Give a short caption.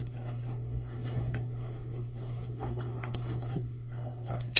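Close-miked eating: biting into and chewing a breakfast croissant sandwich and a crunchy fried potato piece, with sharp crunches, wet chewing and mouth clicks. A steady low hum runs underneath.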